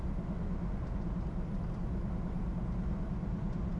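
Freightliner Cascadia semi truck cruising at highway speed, heard from inside the cab: a steady low diesel engine drone mixed with tyre and road noise.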